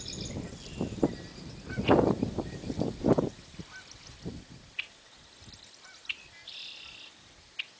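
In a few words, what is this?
wind noise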